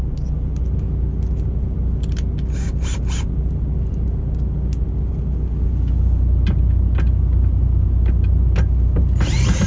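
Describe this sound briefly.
Ryobi ONE+ cordless drill/driver backing out bracket screws in three short runs, its motor whine rising as it spins up and falling as it slows. Underneath is a steady low rumble.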